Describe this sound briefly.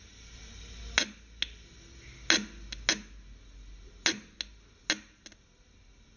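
Pneumatic piston filling machine discharging paste through a narrow nozzle while being purged of air.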